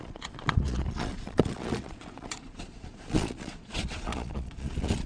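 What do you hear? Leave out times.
Irregular clicks and knocks of metal sail fittings and pliers being worked by hand, with rustling of the mainsail's cloth close to the microphone.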